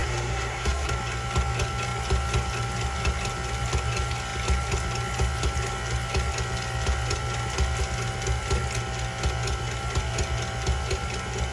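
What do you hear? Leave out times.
Stand mixer running at low speed with its whisk beating warm egg whites and sugar for a Swiss meringue: a steady motor whine.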